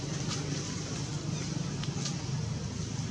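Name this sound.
ambient noise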